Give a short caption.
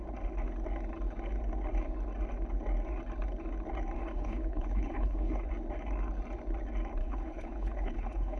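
Wind rumbling over an action camera's microphone on a moving mountain bike, with the hum of the bike's tyres rolling on the road.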